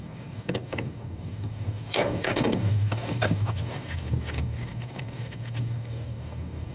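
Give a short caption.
Metal tools and a steel bar being handled and set down on a rag-covered bench: scattered light clinks and knocks.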